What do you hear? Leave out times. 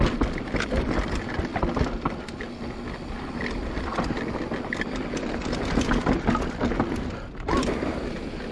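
Giant Trance 27.5 full-suspension mountain bike rolling down a rough dirt trail: tyre noise on dirt and rock with a steady clatter of chain and frame rattle and many small knocks.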